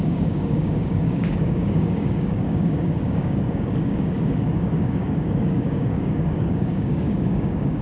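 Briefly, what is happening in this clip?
Steady cabin drone of a jet airliner in flight, the engine and airflow noise heard from inside the cabin, low-pitched and unchanging.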